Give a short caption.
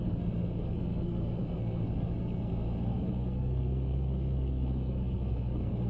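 Piper Archer III's four-cylinder Lycoming engine and propeller running loudly, heard inside the cockpit over steady airflow noise. The engine note shifts several times as power is adjusted on a short-field approach.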